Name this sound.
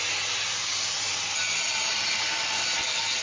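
angle grinder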